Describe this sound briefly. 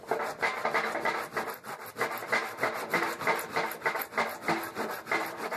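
Fine-toothed hand saw cutting through the plastic tub of an Indesit washing machine in quick, even back-and-forth strokes.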